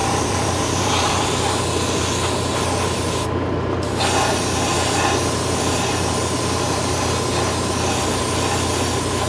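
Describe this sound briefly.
Airbrush spraying solvent-based paint with a steady hiss over the hum of a spray-area ventilation fan.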